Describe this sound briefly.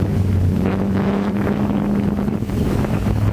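DJI F450 quadcopter's motors and propellers buzzing steadily in flight, heard from the onboard camera, the pitch shifting slightly as the craft manoeuvres, with wind rushing over the microphone.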